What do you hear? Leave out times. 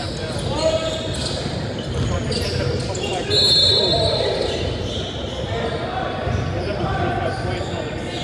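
Basketball game in an echoing gym hall: a ball bouncing on the hardwood floor among indistinct players' voices.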